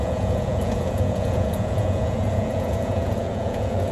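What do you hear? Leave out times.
Vehicle driving on a wet road in the rain: steady road and drive noise with a thin whine that drifts slowly up in pitch and back down with speed.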